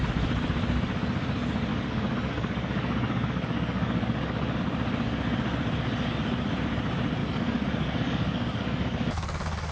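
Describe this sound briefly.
Helicopter rotor noise: a loud, steady, rapid chopping.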